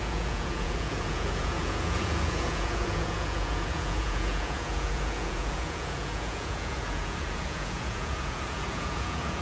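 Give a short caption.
Steady background noise of a workshop.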